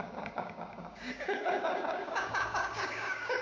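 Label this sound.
laughter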